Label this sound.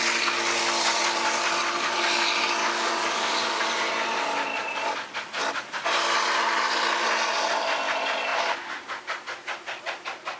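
steam locomotive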